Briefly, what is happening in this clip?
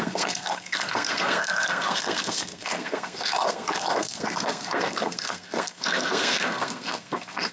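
Close-miked chewing and crunching of Korean fried market food and pancakes. Continuous crisp crunches and clicks come thick and fast throughout.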